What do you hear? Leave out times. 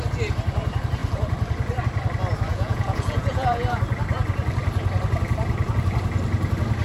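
A vehicle engine idling steadily close by, a low, even rumble.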